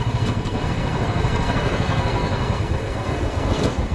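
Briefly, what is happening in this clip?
Royal Enfield Classic 350's single-cylinder engine running steadily at low riding speed, heard from the rider's seat.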